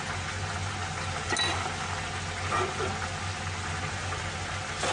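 Cookware and utensils being handled on an induction cooktop: a few light clicks, then a louder clatter near the end, over a steady kitchen hiss and low hum.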